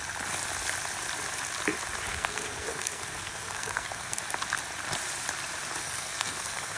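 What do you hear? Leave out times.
Fish pieces dropped into a pot of hot oil start deep-frying.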